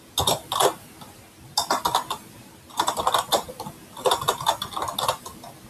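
Computer keyboard typing: clicking keystrokes in four quick runs with short pauses between.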